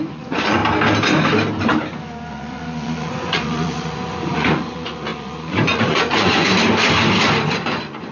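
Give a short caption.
Tracked excavator working on rocky ground: its diesel engine runs steadily under load while the steel tracks and bucket clank and knock against rock and soil many times over, with a few brief squealing tones from the machine.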